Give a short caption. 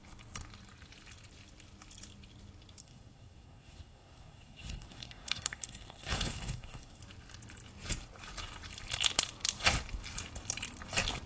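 Clear slime with pearl beads and sprinkles squeezed, stretched and poked by hand, giving many small crackles and clicks.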